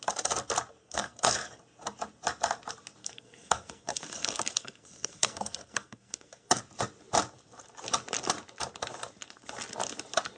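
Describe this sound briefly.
LEGO bricks being pried apart with a plastic brick separator: irregular sharp plastic clicks and short scrapes as the pieces are worked loose.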